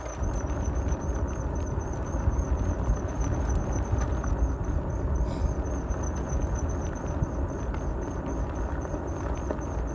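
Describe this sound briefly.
Wind and road noise on a phone microphone from a ride on a Harley-style seated electric scooter.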